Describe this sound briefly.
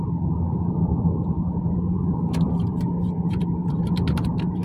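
Cabin noise of a vehicle on the move: a steady low drone of engine and road.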